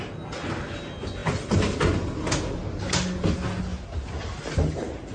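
Scattered knocks and clunks indoors, about half a dozen spread over a few seconds, with a brief low hum just after three seconds in.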